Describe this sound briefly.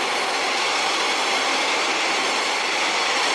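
A train of wagons running past at close range, a loud steady rumble and rattle of wheels on the rails.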